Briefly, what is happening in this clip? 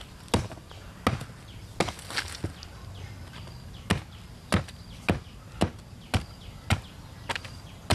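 Thin branches being chopped against a log with a blade.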